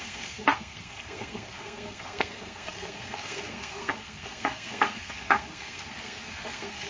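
A long wooden paddle stirs a large aluminium pot of curry frying over a wood fire, with a steady sizzle. Sharp knocks against the pot come once about half a second in, again a little later, and several times in quick succession in the second half.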